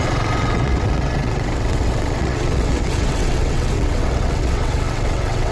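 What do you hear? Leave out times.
A 1971 John Deere 140 H3 garden tractor's engine running steadily at an even throttle as the tractor drives, towing a Brinly sleeve-hitch plow.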